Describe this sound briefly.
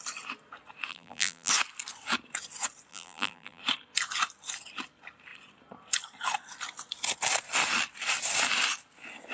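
Soft, powdery freezer frost crunching as it is bitten and chewed close to the microphone: many short, irregular crunches.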